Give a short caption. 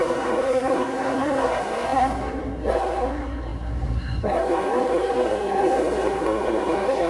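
CSX diesel locomotive air horn sounding a series of long blasts, with one short blast before the last long one: a grade-crossing warning as the train approaches the crossing.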